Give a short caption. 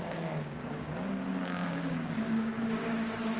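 Proton Satria race car's engine running hard as the car passes at speed, its pitch climbing through each gear and dropping at each shift.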